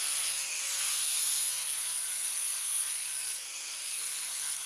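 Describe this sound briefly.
Angle grinder with an 80-grit sanding disc grinding down the steel face of a double-bit axe head, taking out rust, scratches and dings as the first-grit stage of polishing.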